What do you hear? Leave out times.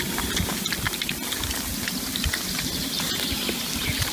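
Wild boar piglets rooting for food in dry, stony dirt: faint scattered clicks and rustles of snouts pushing through soil and pebbles, with low pig sounds.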